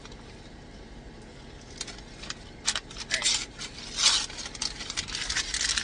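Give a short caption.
White wrapping paper being torn and crinkled off a wrapped book in a few short rustling bursts.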